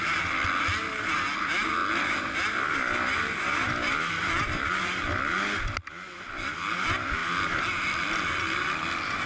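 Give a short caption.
Motocross bike engine running hard at race speed, its pitch rising and falling with the throttle, heard from on the bike.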